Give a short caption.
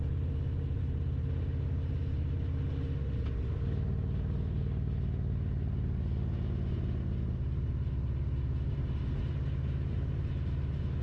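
Harley-Davidson Road Glide Special's Milwaukee-Eight 114 V-twin running under way through Vance & Hines Power Duals headers and Cobra Neighbor Hater slip-on mufflers. It is a steady, loud exhaust note, and the engine's pitch shifts a few times along the way.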